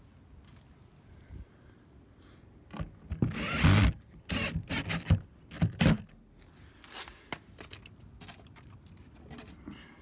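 Clatter and scraping of tools and small hardware being handled and moved, in a burst of about three seconds starting some three seconds in, with a few light clicks scattered around it.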